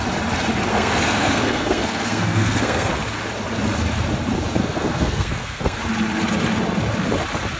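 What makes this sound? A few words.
wind noise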